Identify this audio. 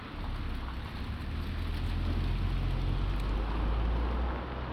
Sound effects > Vehicles
vw passat 2010
Sound of a combustion engine car passing, captured in a parking lot in Hervanta in December. Captured with the built-in microphone of the OnePlus Nord 4.
field-recording, Tampere, Car